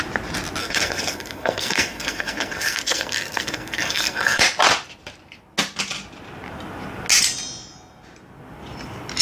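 Irwin Vise-Grip locking pliers worked by hand: a string of metallic clicks and snaps as the handles and jaws are opened, clamped and released. The sharpest snap, about six and a half seconds in, rings briefly.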